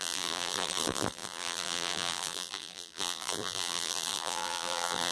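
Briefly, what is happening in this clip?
Dry leaves and branches rustling and crackling as they brush past while moving through forest undergrowth.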